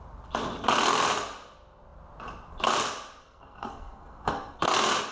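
DeWalt impact wrench hammering in several short bursts, each about a second long, as it runs the castle nut onto the quad's rear axle.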